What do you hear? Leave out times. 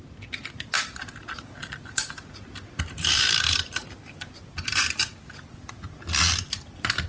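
Tape-runner adhesive dispenser, out of tape, being opened and handled: scattered small plastic clicks and taps.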